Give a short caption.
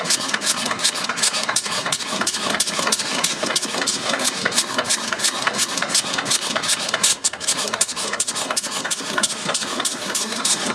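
Fairbanks-Morse Model Z 6 hp single-cylinder stationary engine, just started from cold, running steadily with a rapid, even train of sharp exhaust beats.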